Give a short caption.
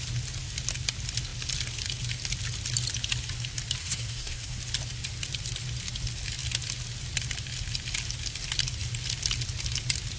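Wood fire crackling in a fireplace: a steady, dense run of small pops and crackles over a low, even rumble.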